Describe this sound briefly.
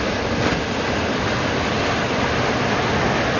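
Heavy ocean surf breaking and rushing ashore, with wind buffeting the microphone.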